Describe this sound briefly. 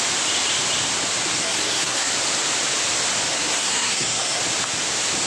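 A single-drop waterfall in heavy rainy-season flow, pouring over a large boulder into a plunge pool with a steady, even rush of water.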